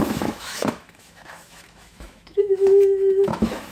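Cardboard rustling and scraping as a shipping box is rummaged through and cardboard vinyl record mailers are pulled out, with a short hummed note about two and a half seconds in.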